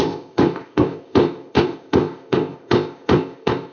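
A wooden mallet beating a slab of zisha (purple) clay flat on a wooden table. It strikes ten times at an even pace, a little under three blows a second, each a sharp knock that dies away quickly.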